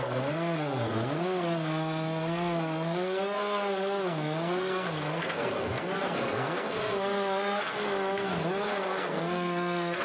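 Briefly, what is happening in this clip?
Electric log splitter's motor running with a pitched hum, its note repeatedly sagging and recovering as it takes the load of each log being split; the hum fades between stretches of work.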